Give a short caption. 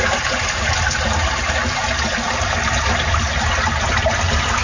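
Small creek trickling and flowing steadily.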